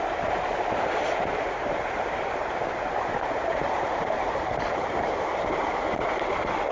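Footsteps on a village path, scattered irregular steps, over a steady rushing background noise.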